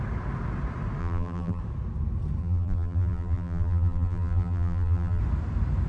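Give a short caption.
Car driving along.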